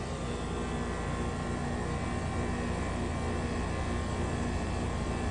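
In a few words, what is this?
machine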